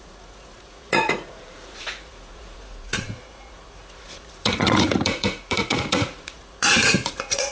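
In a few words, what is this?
pouring water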